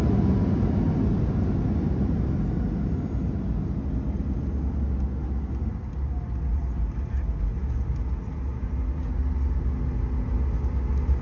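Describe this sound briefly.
Boeing 737 MAX 8's CFM LEAP-1B engines and landing-gear rumble heard from inside the cabin during the landing rollout.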